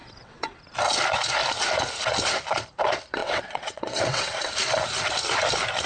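A spoon stirring and scraping a thick mixture of crushed instant noodles and batter in a metal camping pot: a steady scraping with many small clinks, starting about half a second in.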